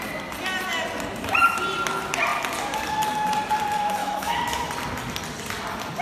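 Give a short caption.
A dog giving a run of high, drawn-out whining cries, each held on a steady pitch and starting suddenly.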